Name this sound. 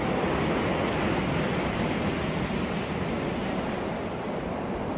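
ocean waves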